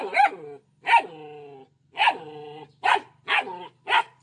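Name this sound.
dog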